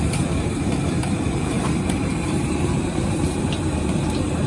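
High-pressure gas wok burner running with a steady low roar under an empty, oiled wok, with a few faint clicks on top.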